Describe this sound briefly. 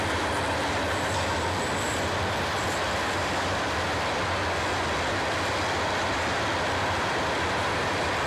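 Freight train passing at track speed.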